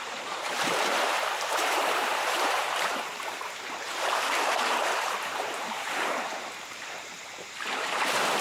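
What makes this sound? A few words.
ocean waves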